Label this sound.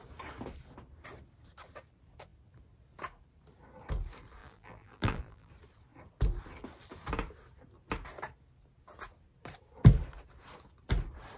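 iron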